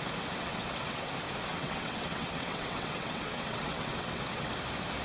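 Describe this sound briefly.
Steady, unbroken rush of a small stream cascading over rocks.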